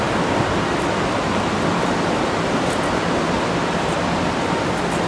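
Steady outdoor city background noise: an even rushing hiss with a faint low hum underneath.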